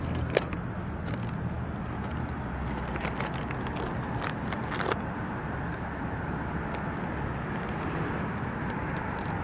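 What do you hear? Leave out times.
Steady road traffic noise from cars crossing the overpass.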